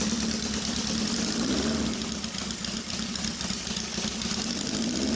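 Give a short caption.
Honda CB750's air-cooled inline-four idling steadily on its first start after sitting since last year.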